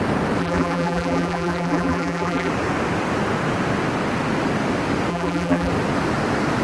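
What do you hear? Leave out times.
Ocean surf breaking and washing in over the shallows, a steady rush of noise.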